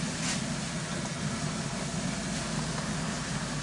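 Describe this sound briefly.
A steady low mechanical hum, with a few light clicks and knocks over it.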